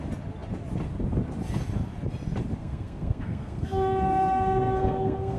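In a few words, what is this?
train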